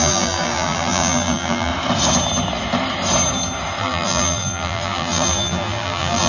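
Slot machine's win rollup as the credit meter counts up after a bonus: a steady noisy wash with a short high ding about once a second, over casino floor noise.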